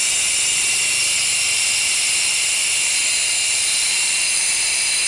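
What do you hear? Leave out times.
Boda brushless twin-blade wall chaser running under load as its two blades cut a groove into a brick wall.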